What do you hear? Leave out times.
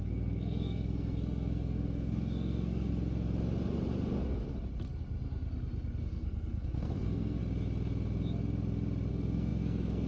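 Argo eight-wheel amphibious ATV's engine running under load as it drives.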